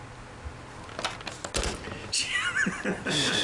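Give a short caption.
Drama soundtrack.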